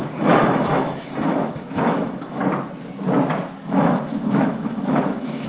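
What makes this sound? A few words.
skateboard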